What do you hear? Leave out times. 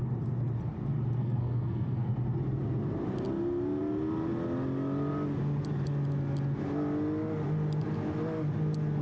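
Porsche Cayman GT4's flat-six engine driven at an easy pace downhill, its pitch rising and falling several times, over steady road and tyre noise.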